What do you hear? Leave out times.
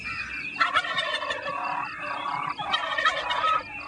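Domestic turkeys gobbling, several calling over one another.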